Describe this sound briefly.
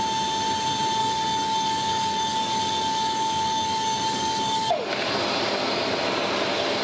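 Steady jet engine noise inside a C-17 Globemaster III's cargo hold, with a steady high whine over a constant rush.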